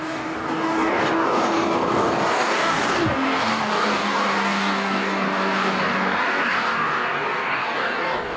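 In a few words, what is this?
sports car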